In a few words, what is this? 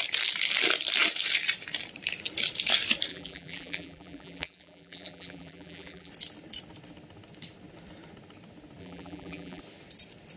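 plastic bag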